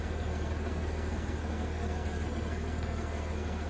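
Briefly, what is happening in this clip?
2009 Cummins ISX inline-six turbodiesel idling steadily, a deep, even running sound that holds unchanged throughout.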